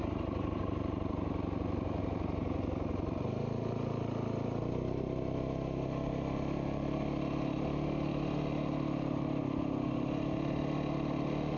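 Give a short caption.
Small motorbike engine running while riding, its pitch stepping up and down with the throttle.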